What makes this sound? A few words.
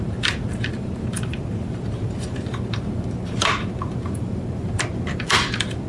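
plastic connector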